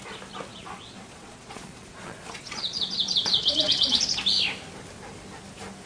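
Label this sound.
songbird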